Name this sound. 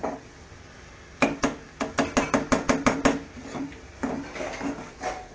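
spoon and pan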